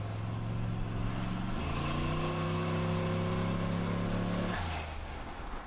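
Single-turbo Chevrolet Silverado's engine running steadily, then pulling hard under full throttle about a second in, its pitch climbing for about three seconds before cutting off abruptly when the throttle comes off, followed by a rush of noise.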